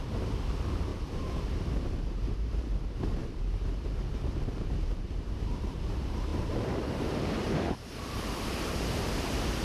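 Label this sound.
wind noise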